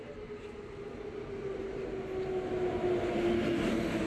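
Passenger train approaching and running past a station platform, its rumble and rail noise growing steadily louder as the locomotive draws level, with a steady whine that slowly falls in pitch.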